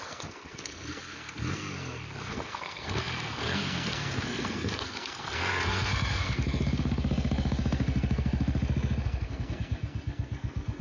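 Motorcycle engines close by, revving with pitch rising and falling over the first half, then a loud, steady low engine note that takes on an even throb near the end.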